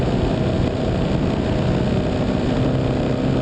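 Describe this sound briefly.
Engine and propeller of a 60% scale RC Piper Cub running in flight, heard from a camera mounted on the plane, with heavy wind rush over the microphone. The engine note wavers.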